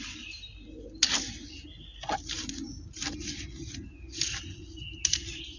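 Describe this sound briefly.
Hands squelching and scooping in a bucket of wet, dark mud-like mortar, with sticky squishes and a run of short crackling clicks.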